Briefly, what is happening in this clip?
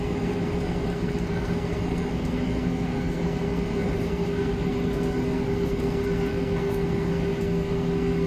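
Jet airliner's engines heard from inside the cabin as the plane taxis, a steady hum.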